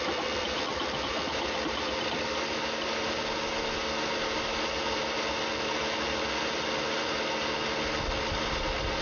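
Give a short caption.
RC scale construction machines running.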